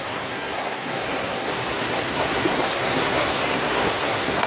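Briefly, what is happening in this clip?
Shallow stream running steadily over rocks, an even rush of flowing water.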